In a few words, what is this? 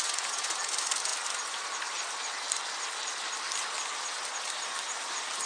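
insects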